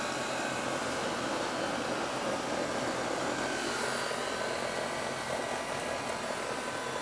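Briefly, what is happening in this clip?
Outdoor air-conditioning condensing unit running steadily: an even rush of air from the condenser fan with a faint hum. The R-410A system is running low on refrigerant, with suction pressure near 58 psi.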